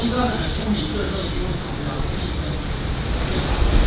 Small village, Sound of the waves, Next to a small restaurant